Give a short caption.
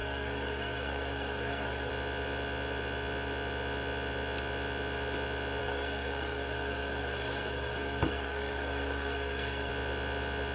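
Mini benchtop centrifuge running at speed: a steady motor hum made of several held tones.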